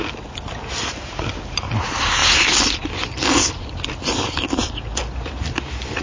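People chewing and slurping udon noodles and spicy stir-fried chicken, with small clicks throughout and two loud slurps about two and a half and three and a half seconds in.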